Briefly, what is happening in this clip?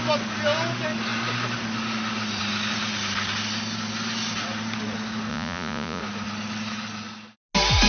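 Engine of an old Soviet off-road jeep running steadily under load as it drives through forest mud, its low drone holding a fairly even pitch.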